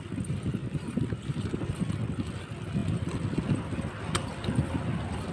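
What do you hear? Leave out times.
Wind rushing over the microphone of a BMX bike being ridden along a rough road, mixed with tyre noise from the road.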